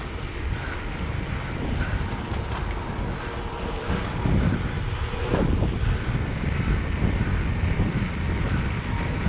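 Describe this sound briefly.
Wind buffeting the microphone: a steady low rumble of wind noise.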